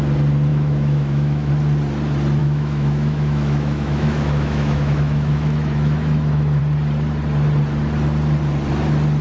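Jet ski (personal watercraft) engine running at a steady pitch while cruising, with a hiss of water and wind under it.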